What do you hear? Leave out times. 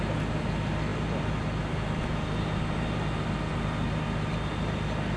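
Large mobile crane's diesel engine running steadily under load while hoisting a steam locomotive, a constant low drone.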